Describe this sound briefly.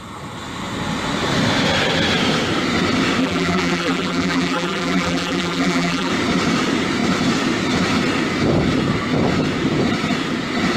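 Freight train running through.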